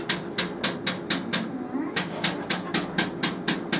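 Chalk on a blackboard drawing a row of short tick marks in quick strokes, about four to five a second, with a brief break about halfway.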